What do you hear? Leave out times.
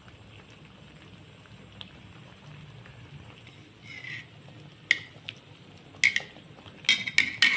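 Metal spatula clinking and scraping against a metal cooking pot while stirring coconut-milk vegetable stew.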